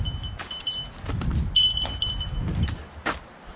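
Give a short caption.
Small bell worn by a guide dog jingling in short, irregular tinkles as the dog moves about, over low muffled rumbles and a few sharp ticks.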